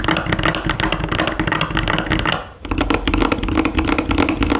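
Typing on a Varmilo Minilo 65% mechanical keyboard with double-shot ABS keycaps: a fast, dense run of keystrokes that breaks off briefly about two and a half seconds in, then carries on.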